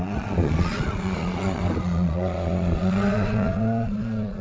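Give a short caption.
Classic Mini's four-cylinder engine revving hard under acceleration on a sprint course.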